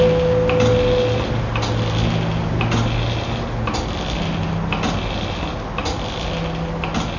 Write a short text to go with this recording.
glockenmechanik aufgenommen im glockenturm, mittags, soundmap nrw: social ambiences/ listen to the people - in & outdoor nearfield recording